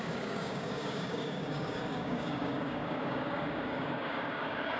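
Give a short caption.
Airbus A300-600ST Beluga's two General Electric CF6-80C2 turbofan jet engines at takeoff power, growing steadily louder as the aircraft rolls toward the listener and lifts off.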